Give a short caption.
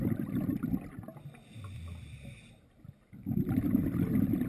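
Scuba diver's open-circuit breathing heard underwater.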